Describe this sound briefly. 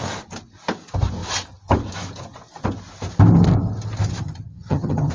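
Knocks, thumps and scuffing of a person moving about in a pickup truck's canopy-covered bed and climbing out over the back.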